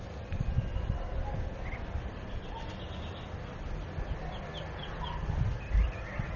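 Backyard ambience: a steady high insect drone with small birds chirping briefly here and there. Low rumbling thumps, loudest about half a second in and again near the end, come from the phone being moved.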